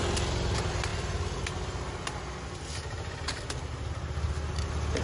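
A knife hacking open a palmyra palm fruit (nungu), with sharp chops roughly every two-thirds of a second, over a steady low hum.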